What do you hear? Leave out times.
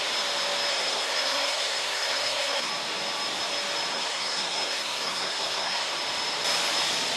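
Handheld electric cold fogger spraying disinfectant: a steady motor whine over a rush of air.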